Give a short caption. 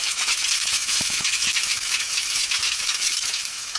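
Burning charcoal briquettes crackling and hissing. Loud clatters and metal knocks come as the hot coals are tipped from a chimney starter into the grill and pushed around with tongs.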